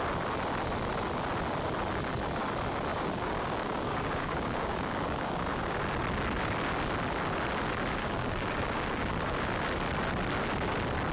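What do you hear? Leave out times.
Cessna 172's piston engine and propeller in cruise flight, heard from inside the cabin: a loud, steady drone that holds even throughout.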